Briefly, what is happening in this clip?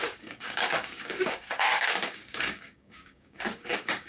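Long latex modelling balloon being twisted and handled.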